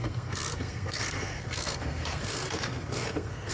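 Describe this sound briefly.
Long-handled ratchet being swung back and forth on a Scania truck's cab front mount bolt.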